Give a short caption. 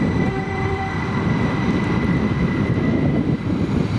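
Passing train.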